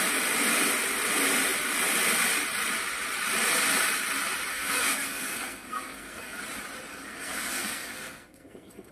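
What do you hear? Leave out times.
Indian peacock in full display shivering its raised train: a loud dry rustling of quivering feathers in two long bouts.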